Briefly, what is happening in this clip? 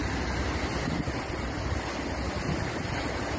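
Steady rushing of floodwater, with wind buffeting the microphone.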